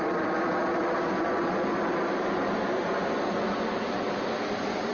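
Steady rushing roar of high surf breaking along the beach.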